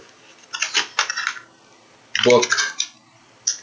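A few sharp clicks and light rustling of cardboard and paper packaging, about a second in, as a small folded instruction booklet is pulled out of its insert.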